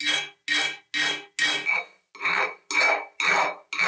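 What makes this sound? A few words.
metal file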